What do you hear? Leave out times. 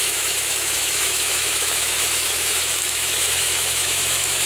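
Dried sea fish with onion, tomato and green chilli frying in a large pan of oil.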